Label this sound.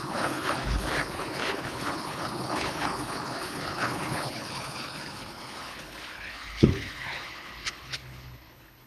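gas torch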